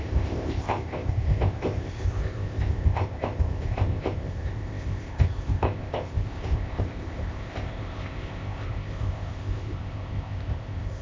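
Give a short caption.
JR Shikoku 2700 series diesel railcar train arriving at a station. Its engine rumble and wheel noise grow louder as it approaches.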